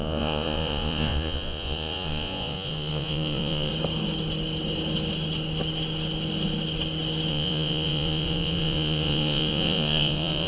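Boat motor running at a steady speed, its pitch holding even from about two and a half seconds in, with wind and water rush around it.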